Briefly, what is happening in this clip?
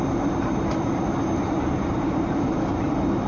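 Steady cabin roar of a Boeing 737-900ER airliner in flight: an even, low rumble and hiss from the engines and airflow.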